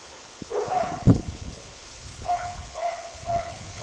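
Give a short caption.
A puppy barking in play.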